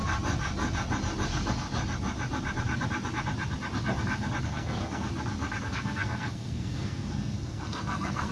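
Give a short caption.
Pencil rubbing on paper in rapid back-and-forth shading strokes.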